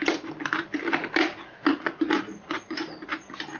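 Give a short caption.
Utility knife blade scoring and scratching round a thin plastic drink bottle, a rapid uneven run of short scrapes and clicks as the cut is worked a bit at a time to take the bottom off.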